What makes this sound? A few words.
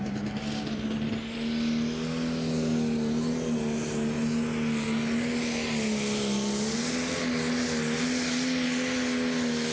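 tractor engine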